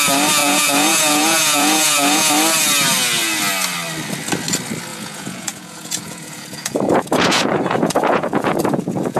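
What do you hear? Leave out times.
A small petrol engine running with constantly rising and falling revs.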